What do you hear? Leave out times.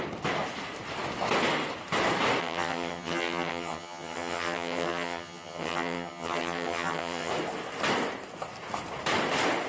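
Hailstones pelting down: a dense, irregular clatter of many hard impacts.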